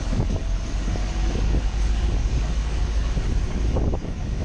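Steady low rumble of a shuttle bus in motion, engine and road noise with wind buffeting the microphone.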